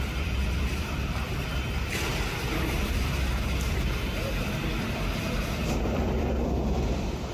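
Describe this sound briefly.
Steady low rumble of background noise with indistinct voices, and three short clicks.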